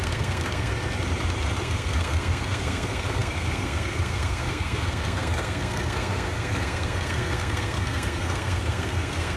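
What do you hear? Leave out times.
Moderate rain falling steadily during a thunderstorm, over a constant low rumble.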